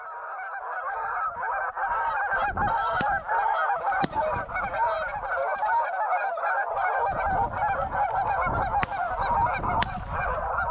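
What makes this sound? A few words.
goose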